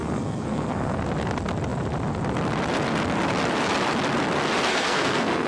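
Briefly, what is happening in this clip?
Cabin noise of a 1946 Ercoupe 415-C in cruise flight.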